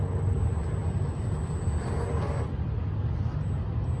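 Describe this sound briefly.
Vanquish VS4-10 Ultra RC crawler's electric motor and geared drivetrain whining in short throttle bursts.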